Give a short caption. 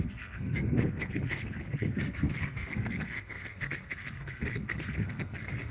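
A group of mallard ducks quacking in quick, overlapping calls over a low rumble.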